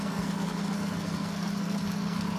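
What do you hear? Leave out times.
Two-jar commercial double blender with a heavy-duty copper-wound motor running, both jars blending falsa berries into juice: a loud, steady motor hum with a whirring wash over it.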